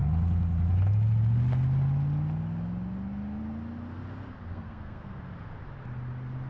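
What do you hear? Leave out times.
V8 exhaust of a 2006 GMC Sierra 1500 running through a Flowmaster Super 10 muffler as the truck accelerates past. The engine note climbs in pitch as it revs up, eases off, and climbs again.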